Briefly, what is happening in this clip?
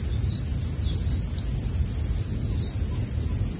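Steady, high-pitched chorus of insects, likely crickets, over a low rumble.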